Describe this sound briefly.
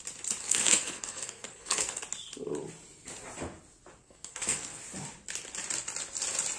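Thin clear plastic bag crinkling and rustling as it is squeezed and handled, in irregular crackles.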